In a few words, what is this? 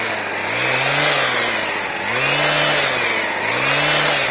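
hedge trimmer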